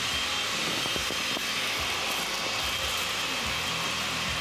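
Countertop blender running steadily, blending a thin green salsa, with a faint steady high whine from the motor.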